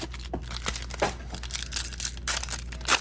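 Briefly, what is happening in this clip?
Topps baseball card packaging being torn open and crinkled by hand: a continuous run of crackling tears and rustles.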